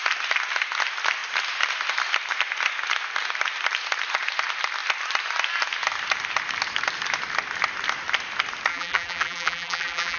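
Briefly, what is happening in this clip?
An audience applauding, a steady dense clapping that runs on without a break.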